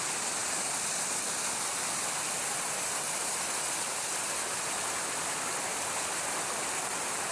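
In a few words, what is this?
stream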